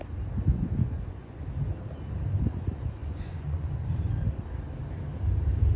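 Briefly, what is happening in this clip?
Low, uneven rumble of wind on the microphone, swelling and easing, with a faint steady high-pitched tone above it.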